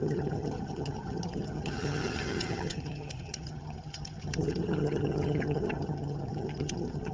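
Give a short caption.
Scuba diver breathing through a regulator, heard underwater: a hiss on each inhale and a low rush of exhaled bubbles between them.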